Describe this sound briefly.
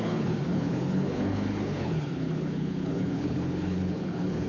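Propane-fuelled Caterpillar forklift's engine running as the truck drives and manoeuvres, its pitch rising and falling with the throttle.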